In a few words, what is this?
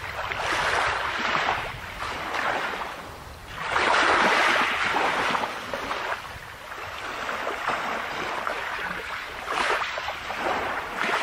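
waves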